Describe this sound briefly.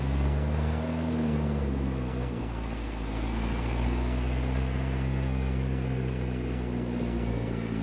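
Engine of an old open-top 4x4 running under way, heard from inside the vehicle.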